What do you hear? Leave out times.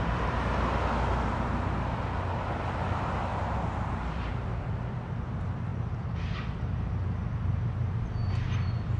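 Road traffic on a town street: vehicles driving past with engine and tyre noise.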